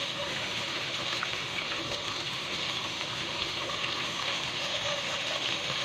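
Oil sizzling in a pot with sautéing onion, ginger and tomato as raw chicken wings are laid in: a steady, even hiss with fine crackling.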